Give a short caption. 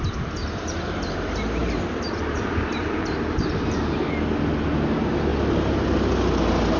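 A car's engine and tyres drawing up close and slowing to a stop.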